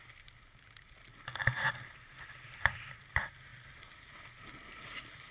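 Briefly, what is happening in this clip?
Snowboard sliding and scraping over snow, with rushing air, picked up by a GoPro held out on a short stick.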